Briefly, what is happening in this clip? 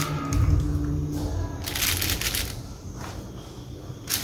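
Butter paper crinkling and rustling in several sharp bursts as raw shami kabab patties are picked up and set down on it.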